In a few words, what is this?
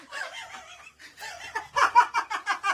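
laughter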